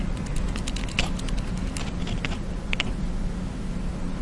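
Domestic cat purring right at the microphone: a steady low rumble, with scattered small clicks over it.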